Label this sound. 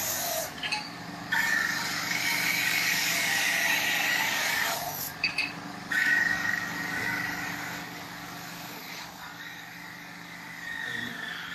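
lathe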